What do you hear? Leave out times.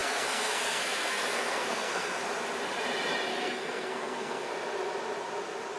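EP07 electric locomotive and its InterCity passenger coaches passing at speed: a steady rolling rush of wheels on rail, with brief high wheel squeals.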